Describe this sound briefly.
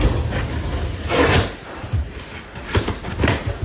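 Utility knife cutting through packing tape on a large cardboard box: a few knocks and scrapes on the cardboard.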